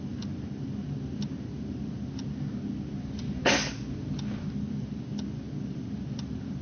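Clock ticking faintly and evenly, about once a second, over a steady low room hum, with one brief burst of noise about three and a half seconds in.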